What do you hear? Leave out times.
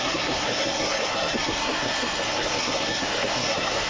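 A heavy diesel engine running steadily with a constant low hum.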